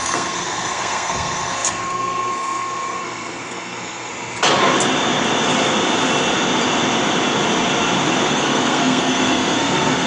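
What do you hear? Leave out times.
Metal lathe: a steady machine-shop hum with scattered metal clanks and knocks as the large workpiece is handled at the chuck.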